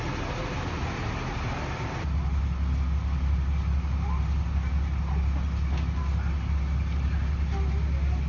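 Yutong airport shuttle bus running: at first the noise beside the parked buses, then, after a cut about two seconds in, the steady low rumble inside the bus cabin, with passengers' voices faint over it.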